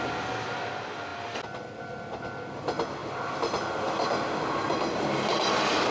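Kanto Railway Joso Line diesel railcar running along the track, its wheels clicking over the rail joints. The clicks come irregularly from about halfway through and grow louder toward the end.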